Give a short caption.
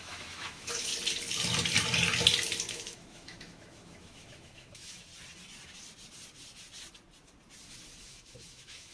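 Kitchen tap running into a sink.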